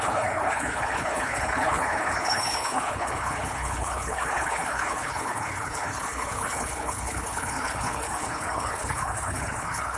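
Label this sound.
truck engine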